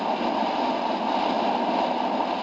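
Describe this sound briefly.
Steady wind and road rush from riding a motor scooter, with the scooter's engine running underneath.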